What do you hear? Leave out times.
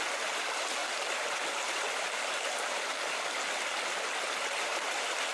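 Steady rushing of running water, like a stream.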